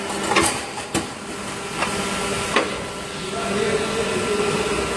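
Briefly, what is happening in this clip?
Plastic injection moulding machine cycling a 6-cavity PET preform mold: a steady machine hum.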